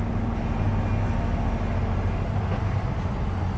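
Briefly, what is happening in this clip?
DAF truck's diesel engine running at low road speed, heard inside the cab with steady road and running noise.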